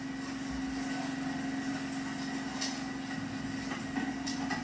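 Steady engine drone with a constant low hum, played through a television's speaker.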